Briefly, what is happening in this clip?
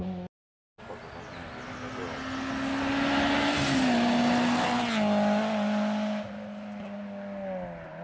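Peugeot 106 S16 rally car's four-cylinder engine revving hard as it passes at speed, its note climbing and dipping several times.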